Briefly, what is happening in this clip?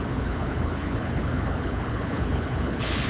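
Steady low hum of a Fastems automated pallet-handling system and its CNC machining cell running.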